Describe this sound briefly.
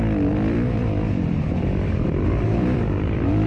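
Suzuki RM-Z250 four-stroke single-cylinder dirt bike engine revving up and down over and over, its pitch rising and falling as the throttle is opened and closed.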